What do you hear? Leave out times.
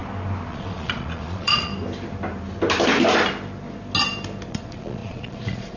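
Small spice jars clinking as they are handled and filled with ground spice.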